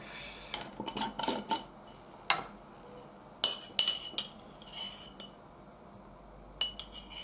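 Metal teaspoon clinking and scraping against a glass jar while scooping powder, then tapping on a ceramic cup: a string of separate light clicks and taps.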